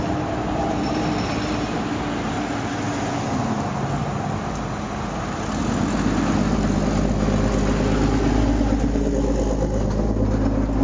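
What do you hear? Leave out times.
Outdoor traffic noise: the engines of passing heavy vehicles run steadily with slowly shifting low tones.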